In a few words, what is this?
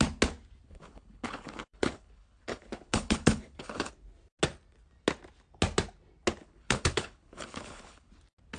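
fidget toys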